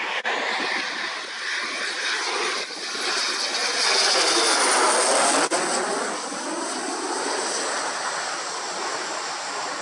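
Military jet on landing approach passing low overhead with its wheels down. The jet engine noise builds to its loudest about four and a half seconds in, with a high whine over the rumble, then slowly fades away.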